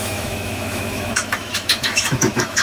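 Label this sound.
kissing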